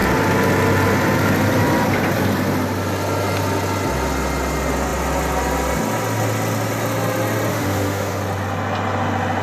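New Holland T5.115 tractor's four-cylinder turbo diesel (FPT F5C) running steadily under load as it works through a flooded rice paddy.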